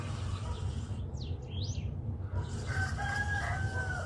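A rooster crows once: a single held call of about a second and a half, starting a little past halfway and dipping at its end. A steady low rumble runs underneath, and a few short high chirps come shortly before the crow.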